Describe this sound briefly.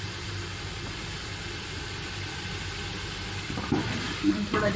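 Chicken pieces sizzling as they fry in tomato-spice masala in a metal pot. This is the bhuna stage of the curry base.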